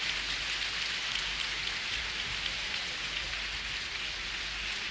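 Large audience applauding steadily, many hands clapping at once in a dense, even patter.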